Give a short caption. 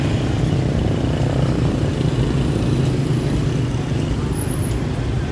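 Steady street traffic noise, motor vehicle engines running close by as a continuous low rumble.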